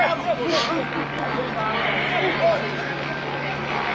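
A crowd of many voices calling out and talking over one another, with a steady low hum beneath.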